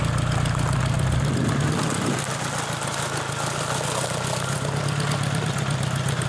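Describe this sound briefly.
Motorcycle engine, running on a reprogrammed C5 ignition with plugs re-gapped to .030, growing louder as the bike rides up.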